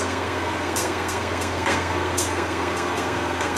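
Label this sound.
clock parts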